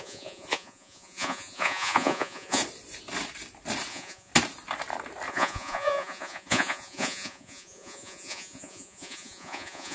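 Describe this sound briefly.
Large dong leaves rustling and crackling in irregular bursts as they are stacked and rolled into a bundle by hand.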